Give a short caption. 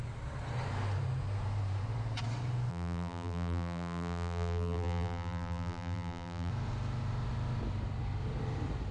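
Ford L-9000 fire truck's engine running as the truck drives, with road and wind noise.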